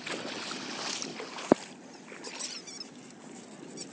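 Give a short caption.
A dog's rubber squeaky toy squeaking briefly a few times over a steady wash of wind and lapping river water.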